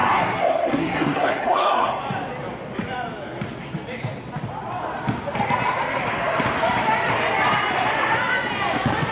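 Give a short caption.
Basketball dribbled and bouncing on a hardwood gym floor during play, mixed with the shouts and chatter of players and spectators, all echoing in a large gym.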